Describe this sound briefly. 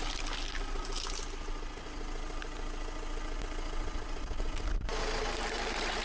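A car tyre rolling slowly over objects on paving stones and crushing them: several stretches of crackling and crunching and a few sharp pops, over the low, steady running of the car's engine.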